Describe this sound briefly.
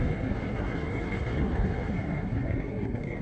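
Wind rushing over a helmet-mounted action camera and mountain bike tyres rumbling and rattling over a dry dirt trail while riding downhill, with a thin steady high whine over the noise.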